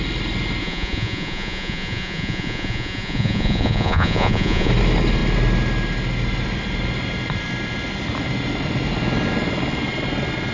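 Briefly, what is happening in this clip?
Eurocopter EC120 Colibri helicopter heard from inside its cabin in flight: the steady running of its turboshaft engine, gearbox and rotor, a low thrum under several steady whining tones.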